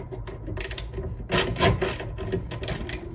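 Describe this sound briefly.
Hand ratchet clicking in several short runs, with pauses between them, as fasteners going into plastic are tightened.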